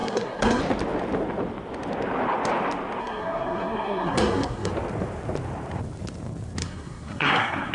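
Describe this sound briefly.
Battlefield gunfire and explosions: irregular sharp shots and heavier blasts over a constant rumble.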